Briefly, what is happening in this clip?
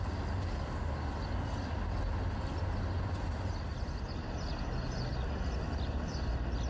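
Small harbour cleaning boat's motor running steadily as the boat moves slowly through calm water: a continuous low sound with no change in pace.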